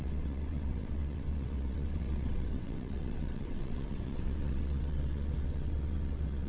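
Steady low rumble of a car driving, heard from inside the cabin: road and engine noise.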